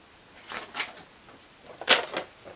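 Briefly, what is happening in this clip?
A sheet of paper rustling and crinkling as it is handled and unfolded.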